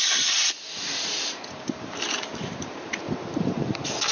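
Compressed air hissing out in a short burst from a quick-connect coupler on an air-hose manifold, then a fainter hiss and a few small clicks from the couplers being handled. Near the end a pneumatic-driven hydraulic jack's air pump starts up, running with a fast, even pulsing.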